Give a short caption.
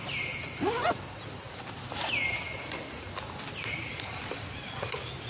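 Animal calls.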